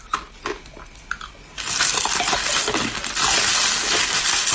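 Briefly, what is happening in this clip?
Hard clear ice being crunched between the teeth close to the microphone: a run of sharp cracks and crunches.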